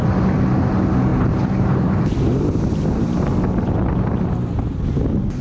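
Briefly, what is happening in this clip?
Jet ski engine running at speed, with heavy wind buffeting on the microphone and the rush of water and spray.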